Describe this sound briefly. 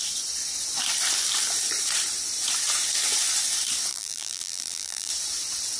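Ripe upland rice plants rustling with short dry crackles as the stalks are pushed through and gathered by hand, over a steady high hiss.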